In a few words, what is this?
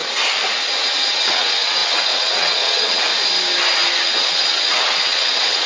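steam locomotive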